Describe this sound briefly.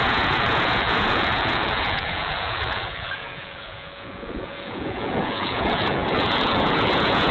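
Rushing airflow and the electric ducted fan of an E-flite F-16 70mm model jet, heard through a camera mounted on the airframe, with a faint steady whine under the wind noise.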